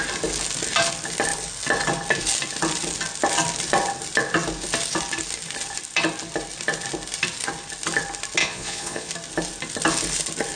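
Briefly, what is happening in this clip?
Shallots, ginger and garlic sautéing in a little oil in a stainless steel pan: a light sizzle with frequent clicks and scrapes of a utensil stirring against the metal.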